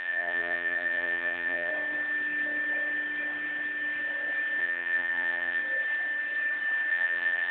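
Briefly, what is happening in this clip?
4-axis CNC router running, with a steady high whine and a lower steady hum. Fainter tones shift slowly in pitch beneath them.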